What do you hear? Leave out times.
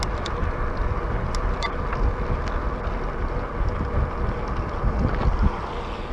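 Wind buffeting the microphone over the rolling noise of bicycle tyres on a tarmac lane.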